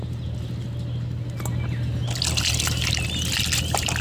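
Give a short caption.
Hands washing a bowlful of small mourala fish in water in a steel bowl.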